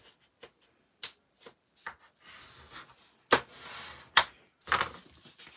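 Paper and cardstock being handled: a bone folder rubbing across the card, several sharp taps and some rustling of paper sheets.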